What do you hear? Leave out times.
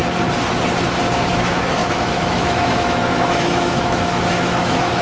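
Steady mechanical drone with a few held hum tones, at a constant level without breaks, typical of workshop machinery or a burner running.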